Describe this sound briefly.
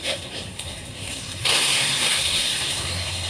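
A metal spatula stirs and scrapes in an aluminium wok while scrambled eggs and chopped greens fry in oil, with a few sharp clinks of the spatula on the pan.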